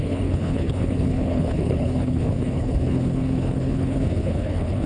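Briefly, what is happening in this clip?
BMW motorcycle engine running at road speed.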